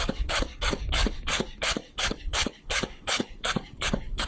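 Manual blood pressure cuff (sphygmomanometer) being emptied: air let out in short hissing puffs, about three a second.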